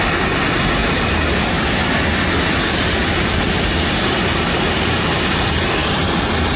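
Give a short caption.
Jet airliner engines running at an airport apron.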